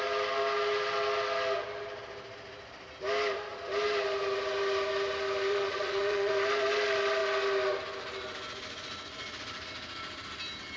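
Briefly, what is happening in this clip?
Southern 2-8-2 Mikado steam locomotive No. 4501 sounding its steam whistle for a grade crossing: a long blast, a short one.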